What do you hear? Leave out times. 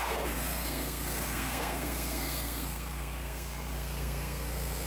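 Pressure washer running steadily, its wand blasting water against a car's wheel and front bumper with a constant hiss over the machine's low hum.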